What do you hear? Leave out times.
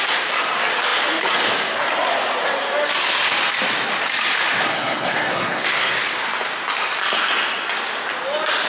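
Ice hockey game sounds in a rink: indistinct voices of players and spectators with many short sharp clacks and knocks of sticks, puck and skates on the ice.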